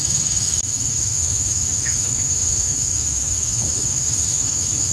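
Insects chirring steadily at a constant high pitch, with no break.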